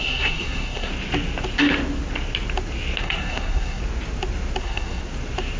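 Scattered small clicks and taps, with one louder knock about two seconds in, over a low steady room hum: a speaker handling papers and a pen at a lectern.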